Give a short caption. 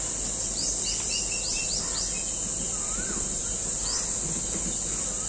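Steady high-pitched insect drone with birds calling over it.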